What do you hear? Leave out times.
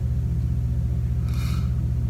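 Steady low electrical hum made of several even tones.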